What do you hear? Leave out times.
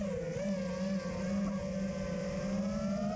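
FPV freestyle quadcopter's brushless motors buzzing.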